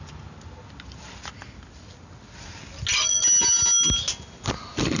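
A steel hand tool clangs and rings for about a second, with several clear ringing tones, followed by a few sharp knocks and clatters.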